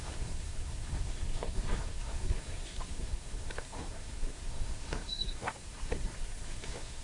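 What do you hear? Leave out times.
Uneven low rumble of wind and water around an open bass boat, with scattered light clicks, while the angler works a lure from the front deck.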